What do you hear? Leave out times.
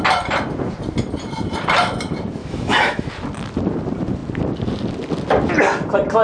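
Metal clinks and knocks of a socket on a long steel bar being worked against a tight bolt.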